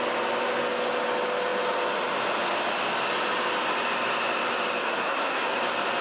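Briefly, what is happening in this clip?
ZSF30 concrete reclaimer plant machinery running steadily: an unbroken mechanical whine of several steady tones over a wash of noise.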